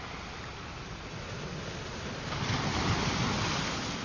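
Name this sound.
ocean waves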